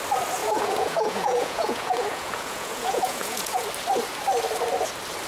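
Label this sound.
howler monkey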